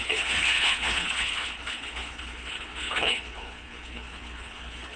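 Rustling and crinkling of gift wrap and packaging as presents are unwrapped, with a short knock about three seconds in.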